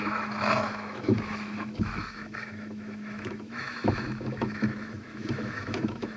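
Knocks, clicks and rubbing on a plastic fishing kayak's hull, with rustling as marsh grass brushes close by, over a steady low hum.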